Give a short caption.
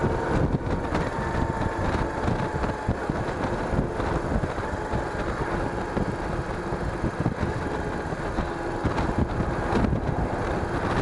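Yamaha DragStar Classic V-twin cruiser being ridden at steady road speed, its engine running under light, even throttle, with heavy wind rushing over the action camera's microphone.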